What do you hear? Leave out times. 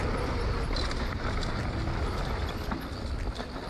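Mountain bike riding over a dirt trail, picked up by a bike- or body-mounted action camera: heavy wind rumble on the microphone, tyre noise and constant clicking and rattling from the bike.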